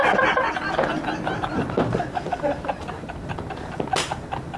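Laughter dying away in the first half-second, then quiet, stifled laughing with scattered soft clicks and taps, and one short sharp noise about four seconds in.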